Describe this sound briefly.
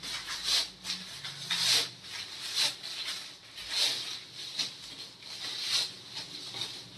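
Bubble wrap and a plastic anti-static bag crinkling and rustling as they are unwrapped by hand.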